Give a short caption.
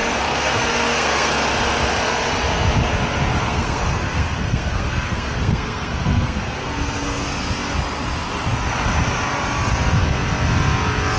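City street traffic: cars and other motor vehicles running and passing, a steady mix of engine and tyre noise.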